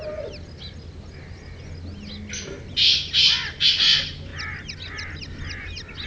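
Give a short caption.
Partridge chicks peeping: a near-constant run of fast, thin, high peeps.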